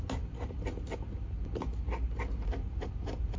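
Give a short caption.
Small screws being driven into a Samsung Galaxy A54's midframe with a precision screwdriver: a continual run of light ticks and scrapes.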